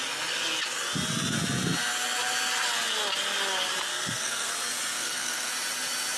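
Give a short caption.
Dremel rotary tool running with a rubber polishing tip, smoothing the rough edges of holes drilled in a plastic knife sheath.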